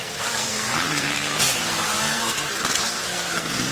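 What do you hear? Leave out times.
Vintage twinshock motocross bikes racing past through a dirt corner, their engines revving up and down with the pitch rising and falling repeatedly. The sound changes abruptly a few times where the clips are cut together.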